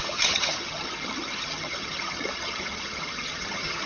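Steady rush of a small, fast-flowing stream. A single sharp click sounds about half a second in.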